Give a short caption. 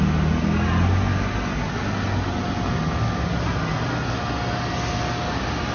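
Street traffic: motor vehicle engines running and passing close by.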